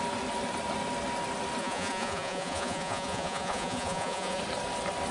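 Fish and potato curry bubbling at a steady simmer in a stainless steel pot, with a thin steady tone in the background.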